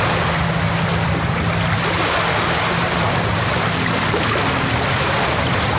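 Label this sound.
ocean waves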